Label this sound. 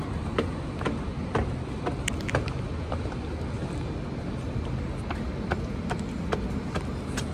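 footsteps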